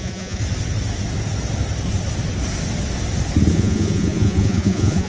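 A vehicle engine running under a low steady rumble; it gets suddenly louder about three and a half seconds in.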